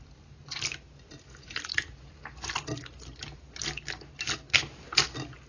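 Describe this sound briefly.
Hands squishing and kneading slime, with many quick sticky clicks and wet pops.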